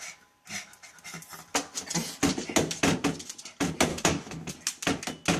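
Dog panting fast, starting softly and getting louder about one and a half seconds in, at about five breaths a second.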